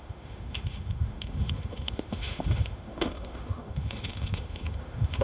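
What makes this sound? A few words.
chicken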